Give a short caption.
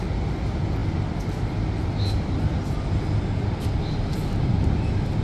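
Steady low rumble of outdoor harbour-and-city background noise.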